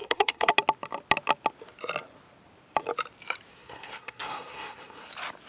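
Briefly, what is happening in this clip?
Axe chopping into lake ice to open a fishing hole.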